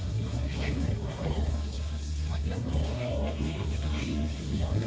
Soundscapes > Other
Wildcards Drag Race 2025 AUDIX D6, DPA 4055 Kick-Drum Microphone Portable audio recorder: Sound Devices MixPre-6 II This particular clip was made using two bass durm microphones to record the drag race.
AUDIX, DPA, Drag, Kiltsi, Race, Wildcards